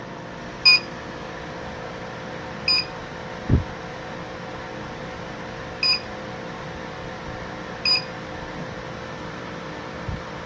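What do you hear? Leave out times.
IPL machine's cooling-water flow alarm beeping.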